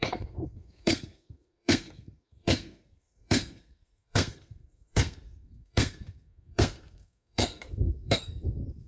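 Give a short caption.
Sledgehammer striking a steel wedge set in a freshly cut spalted beech log, to split it: about two dozen ringing metal-on-metal blows.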